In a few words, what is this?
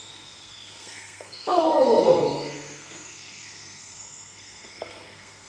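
woman's voice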